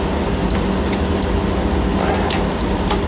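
Scattered, irregular clicks of a computer mouse and keyboard as objects are selected on screen, over a steady low hum of room and computer noise.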